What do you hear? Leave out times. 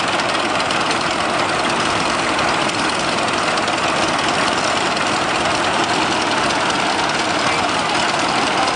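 Several vintage farm tractors idling together, a steady mixed engine rumble with no single engine standing out.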